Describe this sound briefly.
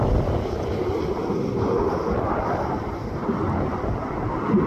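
Eurofighter Typhoon jet fighter flying past, its jet engines a loud, rushing noise.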